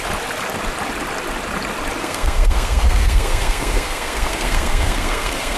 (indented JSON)
{
  "title": "Wasserbach am Restipass, Schmelzwasser",
  "date": "2011-07-08 12:45:00",
  "description": "Schelzwasser in Bach am Restipass, gute Weitsicht, keine anderen Wander.innen, Sonne ist hell und grell, Wind macht zu schaffen",
  "latitude": "46.39",
  "longitude": "7.73",
  "altitude": "2225",
  "timezone": "Europe/Zurich"
}